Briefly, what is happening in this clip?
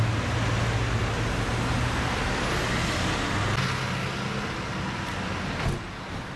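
Street traffic: a motor vehicle's engine running close by as a strong low hum over steady road noise.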